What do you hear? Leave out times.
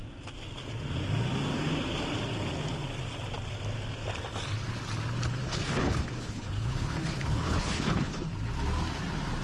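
Pickup truck engines working through deep mud, the engine note swelling and falling.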